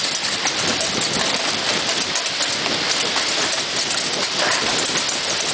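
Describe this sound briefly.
Bicycle rattling and jolting down rough stone steps and paths, with wind rushing over the microphone: a dense, steady noise full of small clattering clicks.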